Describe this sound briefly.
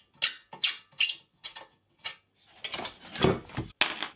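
Clinks and knocks of aluminium square tubing, brackets and bolts as a folding cot bed frame is dismantled on a workbench.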